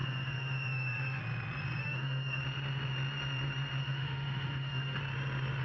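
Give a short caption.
MikroKopter QuadroKopter's four brushless electric motors and propellers humming steadily in flight, heard from the onboard camera, with a high whine over a strong low hum.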